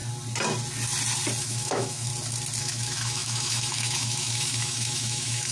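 Spatula stirring and folding a thick ground-rice and coconut-milk dough in a wide pan, over a steady hiss from the mixture cooking. The spatula knocks against the pan twice, the louder knock about two seconds in. A steady low hum runs underneath.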